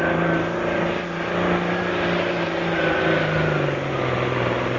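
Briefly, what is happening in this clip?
Diesel engine of a Super Farm class pulling tractor running flat out under load as it drags a weight sled. The engine note holds steady.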